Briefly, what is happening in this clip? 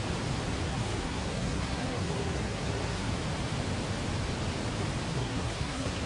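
Steady, unbroken rush of a large waterfall's white water at spring flood, a deep rumble under a full hiss, with no change throughout.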